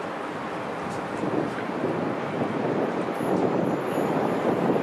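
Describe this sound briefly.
Wind noise on the microphone over a low rumble that builds steadily louder: a train not yet in sight approaching the station on the main line, not stopping.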